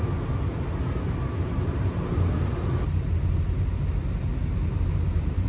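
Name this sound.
car interior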